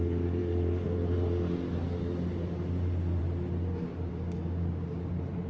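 A motor hums steadily, with a few pitched overtones over road and wind noise. The hum dips briefly about four seconds in.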